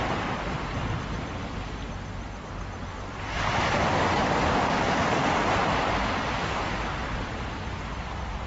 Fangshan Township, Pingtung County - Late night seaside
Late night seaside, traffic sound, Sound of the waves
Zoom H2n MS+XY
Pingtung County, Taiwan, 28 March 2018